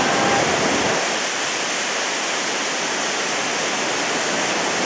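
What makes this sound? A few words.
waterfall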